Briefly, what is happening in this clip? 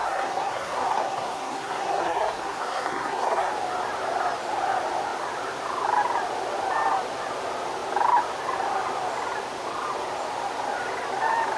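A large flock of sandhill cranes calling: a continuous chorus of many overlapping calls.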